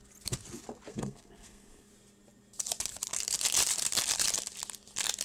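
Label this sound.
card wrapper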